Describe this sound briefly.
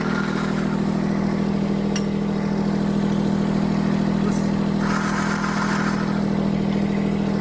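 Mini excavator engine running steadily while the small electric winch mounted on it is jogged on and off under load, its motor whining in repeated bursts as it pulls the cable tight.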